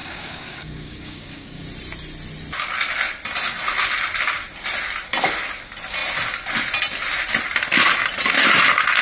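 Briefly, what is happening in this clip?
A metal spatula stirring and scraping roasting kernels in a metal pan over a portable gas burner.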